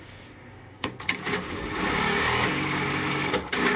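JUKI DDL-9000C industrial lockstitch sewing machine starting after a sharp click and sewing steadily for about three seconds. Its pitch drops partway through as the multi-layer sensor slows it for the thicker folded fabric. A few sharp clicks come near the end as it stops.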